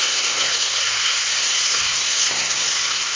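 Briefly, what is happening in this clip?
Several battery-powered toy train engines running on plastic track: a steady whirring hiss of their small motors and gears.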